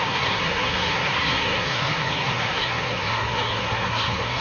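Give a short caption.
Cummins ISM diesel engine of a 2007 International 9200i truck tractor running as the truck drives past and moves away.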